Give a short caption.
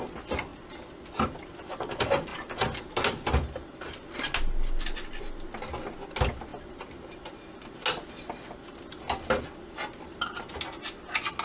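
Irregular clicks, taps and knocks of hands handling a replacement CRT and the metal frame of an opened Apple Lisa.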